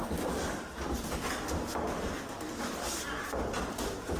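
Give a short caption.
Boxing sparring.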